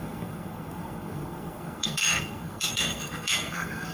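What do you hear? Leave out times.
A metal spoon clinking and scraping against a ceramic plate while working a crumbly shortbread dough.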